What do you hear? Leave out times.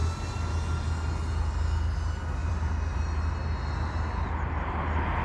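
GEPRC CineLog 35 FPV drone's motors whining.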